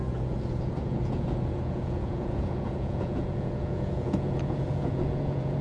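Inside a KiHa 40 diesel railcar under way: a steady diesel engine hum and wheel-on-rail rumble, with a single sharp click about four seconds in.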